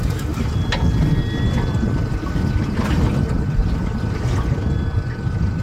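Steady low rumble of a fishing boat under way, with wind on the microphone and a few faint clicks.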